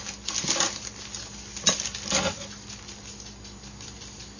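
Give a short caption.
Clear plastic kit bags crinkling and grey plastic parts trees (sprues) clicking against one another as they are lifted and sorted in the kit box.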